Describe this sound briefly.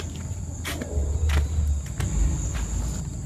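Steady high-pitched insect chorus, with footsteps over dry leaves and low handling rumble from a handheld camera on the move.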